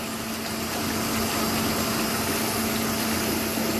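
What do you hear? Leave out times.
A Lepono hydromassage motor pump running with a steady hum while the tub's jets churn and bubble the water, air drawn in through the open aerator.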